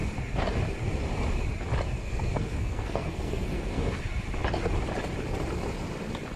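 Wind buffeting an action-camera microphone and mountain-bike tyres rumbling over a dirt trail at speed, with a few short clicks and rattles from the bike over bumps.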